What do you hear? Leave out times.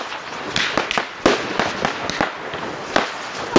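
Professional fireworks display.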